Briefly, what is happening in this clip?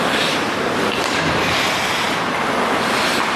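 Ice hockey play on an indoor rink: skate blades scraping and carving the ice, with a few sharp clicks of stick on puck.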